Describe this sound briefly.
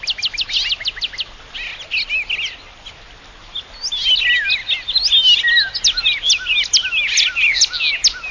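Wild birds calling outdoors.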